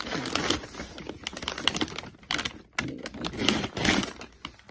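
Brown kraft paper packaging crinkling and rustling in the hands as it is pulled open, a dense run of irregular crackles with brief pauses.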